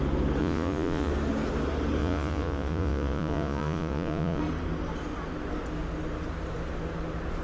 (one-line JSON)
{"title": "Kaunas, Lithuania, Liberty Avenue night", "date": "2022-07-25 23:15:00", "description": "Laisvės Alėja (literally Liberty Boulevard or Liberty Avenue) is a prominent pedestrian street in the city of Kaunas. Night time, listening through open hostel window.", "latitude": "54.90", "longitude": "23.90", "altitude": "32", "timezone": "Europe/Vilnius"}